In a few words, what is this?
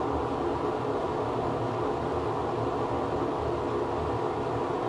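vent fan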